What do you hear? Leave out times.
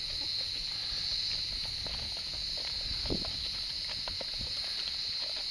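A steady high-pitched insect chorus, with horses' hooves clopping at a walk on a dirt track.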